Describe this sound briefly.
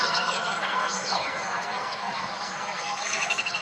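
Wild songbirds calling in the open.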